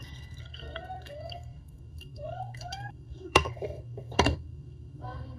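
Drops of liquid falling one after another, each a short rising plip, in two pairs, then two sharp clicks about a second apart.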